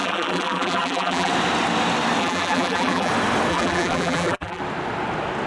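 City bus driving past, a steady engine and tyre noise that swells slightly. It cuts off abruptly about four and a half seconds in, and quieter, duller street traffic noise takes over.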